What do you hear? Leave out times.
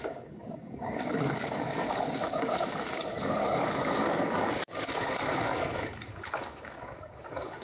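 1/10-scale Axial SCX10 Trail Honcho RC crawler truck driving over a dirt trail covered in leaves and twigs. Its electric motor and drivetrain whine with a thin steady high tone while the tyres crunch and scrape.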